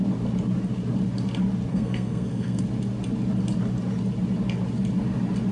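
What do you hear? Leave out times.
Steady low rumbling hum of an added ambient background-noise track, unchanging throughout, with faint light scratches of a ballpoint pen writing on paper.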